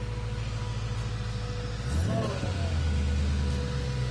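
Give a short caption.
Whipple-supercharged 5.0-litre V8 of a 2023 Shelby Mustang Centennial Edition idling steadily.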